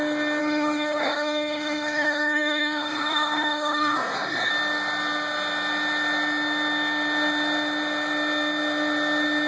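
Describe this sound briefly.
High-speed milling spindle on a KUKA six-axis robot arm running with a steady whine while its bit cuts MDF, the noise of the cut mixed in throughout.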